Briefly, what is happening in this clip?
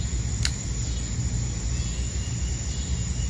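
Steady low rumble of outdoor background noise.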